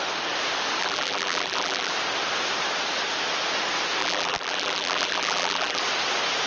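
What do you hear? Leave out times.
Steady rush of a snowmelt waterfall cascading over rocks, shifting in level a few times.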